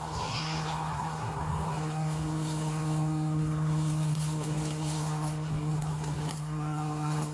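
A steady low hum, with scattered crunching steps through dry grass and brush.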